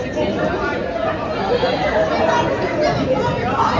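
Indistinct chatter of spectators talking among themselves in a gymnasium, with several voices overlapping.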